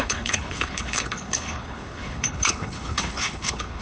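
Scattered sharp metallic clicks and clinks, several a second at uneven intervals, over a low steady rumble.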